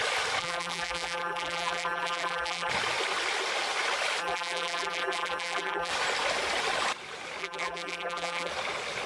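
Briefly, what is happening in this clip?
Small rocky stream running steadily, a constant rush of water.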